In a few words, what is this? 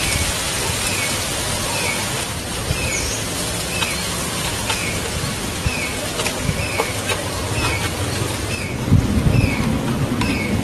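bird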